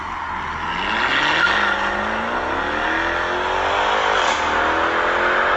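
Car engine accelerating hard, its pitch climbing steadily, with a short break about four seconds in before it climbs on, then cutting off suddenly.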